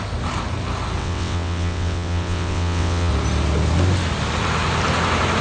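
Cars driving across a railroad grade crossing on a wet road: a low engine hum and tyre hiss on the wet pavement, growing louder about three and a half seconds in.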